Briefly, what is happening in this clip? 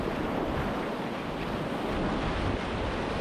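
Whitewater rapid rushing and splashing steadily.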